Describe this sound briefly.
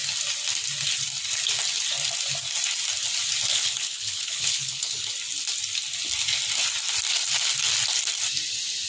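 Chopped garlic frying in hot oil in a wok: a steady sizzle with many small crackles.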